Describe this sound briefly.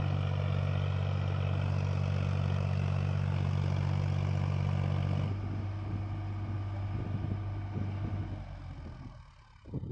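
Solis tractor's diesel engine running steadily as the tractor churns through a flooded paddy on cage wheels.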